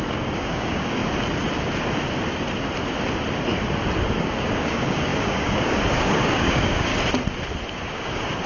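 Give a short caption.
Whitewater rapids rushing around a kayak, heard close up through a point-of-view camera's microphone and mixed with wind noise on the mic, with a few louder surges.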